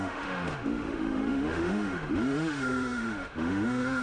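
KTM 250 XC two-stroke dirt bike engine revving hard under load on a steep hill climb. Its pitch rises and falls about five or six times as the throttle is opened and eased.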